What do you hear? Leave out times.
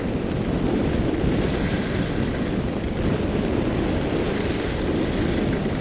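Wind buffeting a helmet-mounted camera's microphone while skiing downhill, a steady low rumble. Over it comes a recurring hiss of skis scraping across groomed snow on the turns.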